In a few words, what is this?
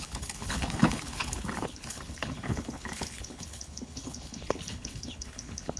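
pig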